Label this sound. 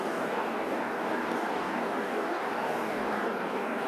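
room tone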